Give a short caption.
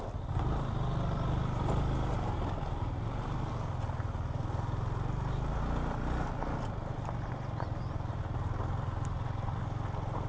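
Motorcycle engine running at low, fairly steady revs on a rough dirt track, with a few faint knocks.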